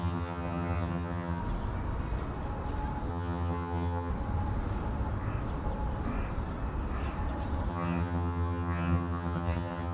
Mihaylovsky garden, Saint-Petersburg, Russia - Mihaylovsky garden. Church service near Savior on Blood
SPb Sound Map project
Recording from SPb Sound Museum collection
Sankt-Peterburg, Russia